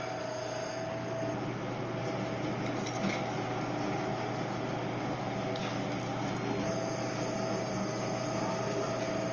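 Steady whir and hum of commercial kitchen ventilation machinery with a constant tone, and two light clinks of metal about a third of a second and two and a half seconds in.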